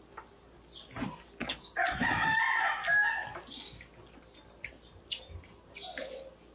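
A rooster crows once, a single call of about a second and a half starting about two seconds in.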